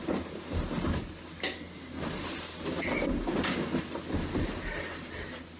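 Soft thumps and rustling of bedding as a person throws himself onto a bed and rolls across it, with several separate knocks and a brief squeak about halfway through.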